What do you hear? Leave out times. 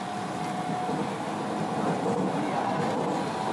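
Onboard running sound of a JR Kyushu 305 series electric train in its motor car.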